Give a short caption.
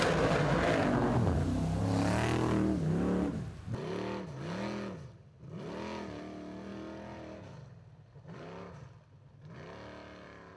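Formula offroad race buggy's engine being driven hard.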